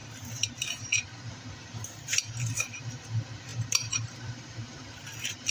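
Knife slicing through a head of cabbage on a plate, with short sharp clicks in small clusters every second or two as the blade strikes the plate. A kitchen range hood hums steadily underneath.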